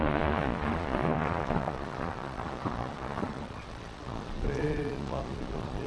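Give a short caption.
Steady heavy rain with a low rumble.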